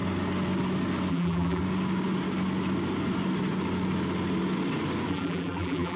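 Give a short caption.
Kubota DC-70 rice combine harvester running steadily as it cuts rice in a wet paddy: a low diesel engine drone under the noise of the working cutter and threshing machinery, the engine note wavering slightly.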